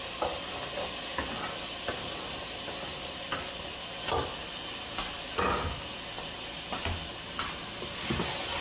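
Wooden spoon scraping diced carrots off a wooden cutting board into a pot of stew and stirring them in, with several sharp knocks of the spoon against the board and pot, the loudest about four and a half and five and a half seconds in. Under it, a steady sizzle from the pot.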